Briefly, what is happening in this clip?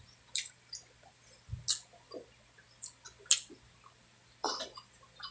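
Close-miked eating of sticky braised pork hock: scattered wet clicks and smacks of chewing and of fingers pulling the meat apart.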